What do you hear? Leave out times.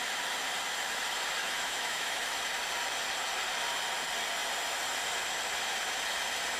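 Work Zone butane gas soldering iron burning, its gas jet giving a steady, even hiss.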